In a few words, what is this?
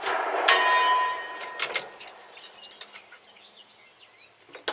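rifle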